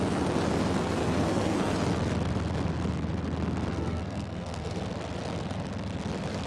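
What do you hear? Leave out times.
Steady low drone of an aircraft engine and propeller, heard from inside the cabin.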